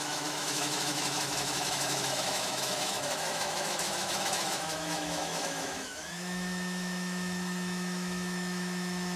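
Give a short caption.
3D-printed PLA 120mm fan spun by a brushless race-quad motor, run up to full throttle.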